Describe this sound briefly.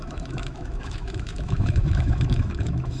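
Scuba diver breathing through a regulator underwater.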